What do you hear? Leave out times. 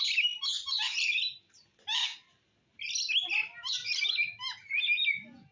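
Caged lory calling: bursts of shrill, rapid chattering and screeching notes, broken by short pauses, with several separate bouts of calls.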